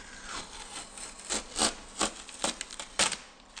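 Masking tape being peeled off a car's painted tailgate in about half a dozen short ripping pulls, tearing through the freshly sprayed Plasti Dip film around the badge.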